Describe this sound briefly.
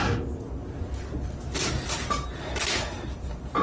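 Metal clanks of tools and suspension hardware being handled.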